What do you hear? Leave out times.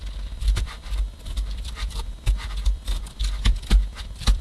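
Typing on a computer keyboard: quick, irregular key clicks, many with a low thud beneath them.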